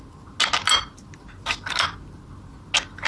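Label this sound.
snail shells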